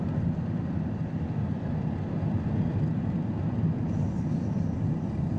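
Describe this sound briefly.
Steady low rumble of a car driving alongside a double-stack intermodal freight train, heard from inside the car: road noise mixed with the rolling of the train's stacked container cars.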